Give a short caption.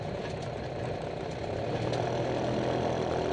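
Kolb Kolbra ultralight's engine and propeller at low taxi power, heard from the open cockpit.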